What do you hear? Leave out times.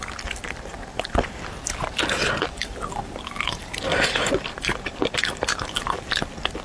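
A person biting and chewing spicy chicken feet close to a clip-on microphone, with many sharp clicks and smacks of the mouth throughout.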